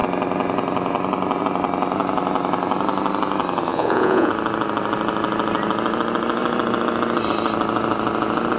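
Scale RC truck's sound module playing a diesel engine at low revs as the truck drives, the pitch dropping briefly about four seconds in. A brief high tone sounds about seven and a half seconds in.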